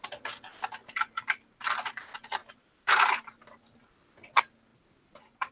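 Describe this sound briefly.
Computer keyboard typing: short runs of keystrokes with brief pauses between them.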